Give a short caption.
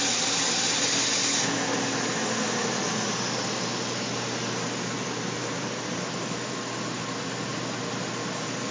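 KOMO CNC router cutting a curved edge in a wood board: a loud steady hissing noise of the spindle and cutter at work.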